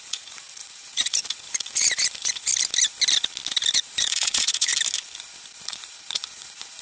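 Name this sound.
plastic film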